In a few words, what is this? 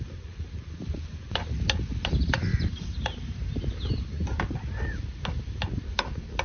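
spoon in pan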